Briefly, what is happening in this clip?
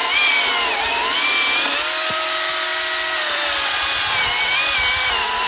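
Cordless battery electric chainsaw cutting through a log, its motor whine dipping and rising as the chain bites into the wood.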